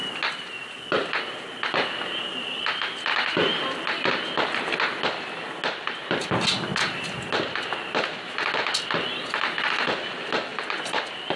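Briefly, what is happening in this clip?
Firecrackers popping: many sharp cracks at irregular intervals, some coming in quick strings of several.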